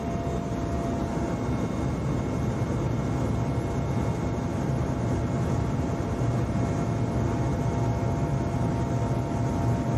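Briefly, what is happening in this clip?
Helicopter cabin noise in flight: a steady low drone from the rotor and engines, with a few thin, steady higher tones over it.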